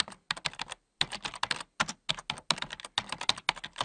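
Computer keyboard typing: a quick run of keystrokes in several short bursts separated by brief pauses.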